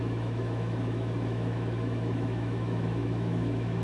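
A steady low hum from a running motor or electrical appliance, unchanging throughout, with no other distinct sounds.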